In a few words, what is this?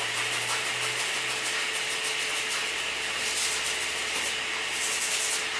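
paintbrush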